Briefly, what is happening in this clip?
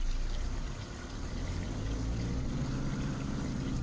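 Four-wheel drive's engine running at low speed, with tyre and road noise from the dirt track, heard from inside the cab. The engine note wavers slightly.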